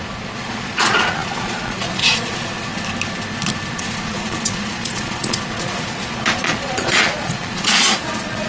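Small clicks, taps and scrapes of steel tweezers and fingertips on an opened Xiaomi Redmi Note smartphone's metal frame and circuit board, as a flex-cable connector is worked and the battery is set into its bay. Two longer, louder scrapes come about six and a half and seven and a half seconds in.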